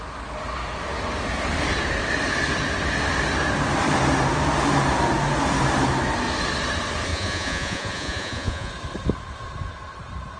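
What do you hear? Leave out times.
NS intercity electric train passing through a station at speed.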